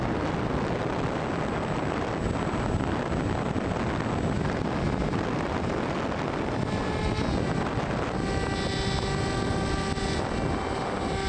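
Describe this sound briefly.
Air rushing over the onboard camera of a Bixler 2 foam FPV plane in flight, with its electric motor and propeller running underneath.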